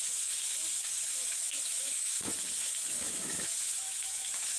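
Oil and chili sauce sizzling steadily in an aluminium wok as a whole spotted dove fries over a gas burner, with a soft knock about halfway through.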